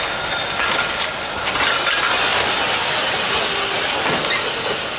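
Narrow-gauge passenger coaches and an open wagon rolling slowly past on steel wheels: a steady rolling rattle, with irregular sharp clicks as the wheels cross rail joints.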